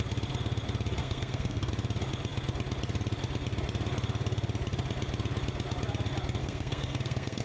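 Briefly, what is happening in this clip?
Small petrol engine of a motorised drift trike, just brought back to life, running steadily.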